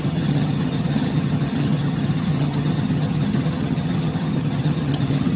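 Steady low background hum, with a few faint clicks as a strip of clear contact paper is pressed and smoothed onto a plastic transparency sheet; the clearest click comes near the end.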